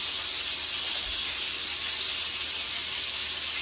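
Beef brisket searing in very hot oil in a pan, giving a steady, even sizzle.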